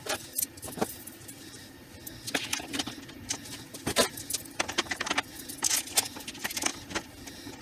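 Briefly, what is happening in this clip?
Sewing tools and their hooks clicking and rattling against a pegboard as rotary cutters are hung up, in irregular sharp clicks and light clatters.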